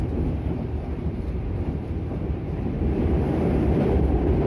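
Cabin running noise of a Meitetsu 3150 series electric train, heard from inside the car: a steady low rumble that grows louder about three seconds in.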